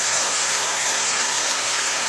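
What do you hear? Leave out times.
Creek water rushing and splashing over rock ledges in a small cascade.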